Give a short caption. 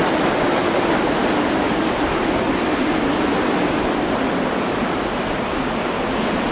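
Steady rush of surf and wind with the faint hum of a Yamaha outboard motor on a center-console boat running at speed.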